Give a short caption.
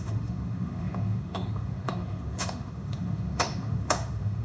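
Irregular wet clicks and smacks, about eight of them, from a baby's mouth as she sucks and chews spaghetti off her fingers, over a steady low hum.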